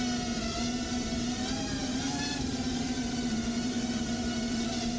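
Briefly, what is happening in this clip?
A quadcopter's electric motors and propellers whining steadily, heard from a camera mounted on the drone.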